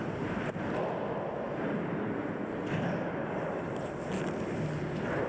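Steady hiss of room noise in a church sanctuary, with a single short click just under half a second in.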